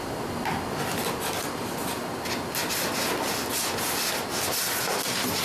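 Foam wing extension of a model glider rubbing and scraping as it is handled and worked onto carbon wing spars. It is faint at first, then a run of short scrapes over the last three seconds.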